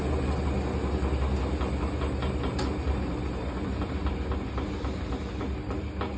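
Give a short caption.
Hotpoint WD860 washer-dryer spinning its drum.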